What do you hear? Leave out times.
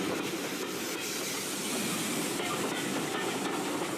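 Steam locomotive working hard past at speed.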